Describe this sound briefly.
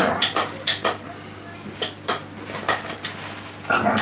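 Frying pan being handled on an electric coil stove while a pancake cooks: clusters of sharp clicks and knocks as the pan is lifted, tilted to swirl the batter and set back on the burner.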